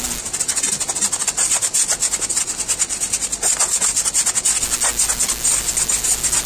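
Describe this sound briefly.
Wooden spatula scraping and pressing crumbly, set sugar against a nonstick pan in quick, irregular strokes with small clicks. The cooked sugar syrup has set solid and is being broken down into powdery boora.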